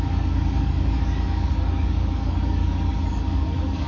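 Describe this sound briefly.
Swan boat's motor running with a steady low hum and a faint, even whine above it as the boat moves along the water.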